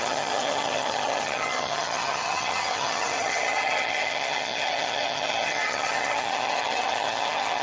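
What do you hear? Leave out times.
Drew Barrymore Flower blow dryer running steadily, blowing air onto wet acrylic paint on a canvas. Its level rises and falls a little as it is moved about.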